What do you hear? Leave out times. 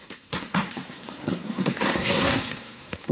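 A felled tree coming down: a swelling rush and crackle of branches tearing through foliage.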